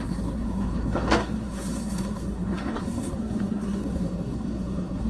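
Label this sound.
backhoe loader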